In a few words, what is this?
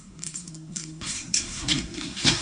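plastic wrap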